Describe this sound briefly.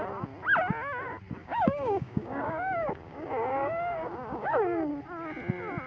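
A litter of very young puppies whimpering and crying, many short calls that rise and fall in pitch, overlapping almost without pause.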